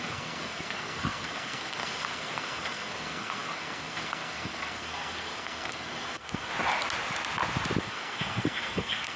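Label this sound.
food handling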